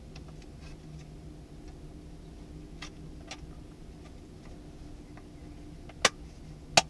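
A few sharp clicks or knocks over a steady low hum: faint ticks early on, two clicks in the middle, and two much louder ones about three-quarters of a second apart near the end.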